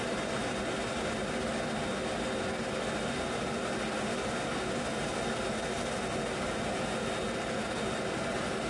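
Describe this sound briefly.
Vacuum cleaner running steadily through its hose: an even rush of air with a steady high motor whine, unchanging throughout.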